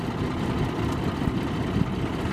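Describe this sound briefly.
Tractor-mounted combine harvesters running steadily as they cut a standing grain crop, their engines giving a continuous heavy drone.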